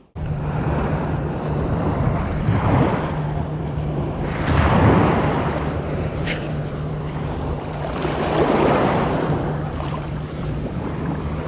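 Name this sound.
waves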